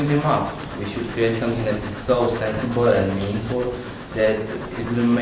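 A young man speaking in short phrases, over a faint, fast, rasping background noise.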